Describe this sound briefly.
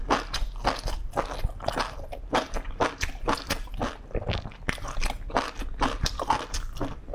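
A person chewing and biting spicy pork and enoki mushrooms, a quick irregular stream of wet crunches and mouth clicks.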